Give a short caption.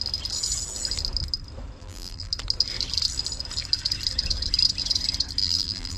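Insects chirring steadily at a high pitch over a low background rumble.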